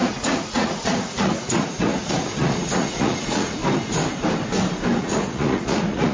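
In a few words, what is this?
steam locomotive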